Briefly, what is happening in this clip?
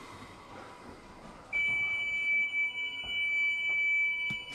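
Naples metro Line 1 train pulling into the station, its electric motors whining down in pitch as it brakes.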